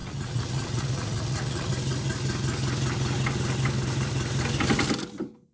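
1964 Renault Dauphine Gordini's four-cylinder engine running at idle, getting a little louder near the end, then cutting out suddenly: the engine stalls. It is a recurring stall that the owner suspects, without being sure, comes from the carburettor's accelerator pump.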